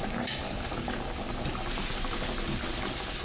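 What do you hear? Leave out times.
Pot of soup bubbling at a steady boil, a faint even hiss, with a few sharp clicks.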